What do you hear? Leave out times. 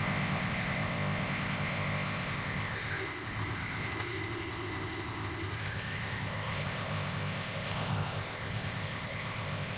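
Briggs & Stratton V-twin engine of a Viking GT16H lawn tractor running on choke just after starting.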